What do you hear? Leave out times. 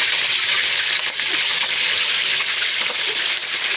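Pieces of boiled chicken frying in hot oil in a wok over high heat.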